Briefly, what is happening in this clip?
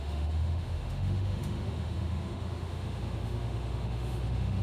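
Diesel railcar's underfloor engine pulling away from a station stop.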